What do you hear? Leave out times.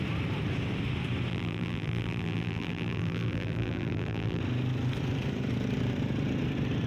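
Crowd of people talking and calling out over motorcycle engines idling and passing, a steady street din.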